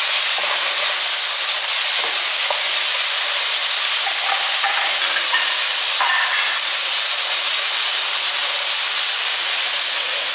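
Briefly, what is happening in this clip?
Sliced cucumber, carrot and tomato sizzling steadily in a frying pan, stirred now and then with a few brief sounds of tossing.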